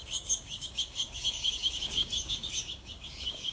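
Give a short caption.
Small birds chirping.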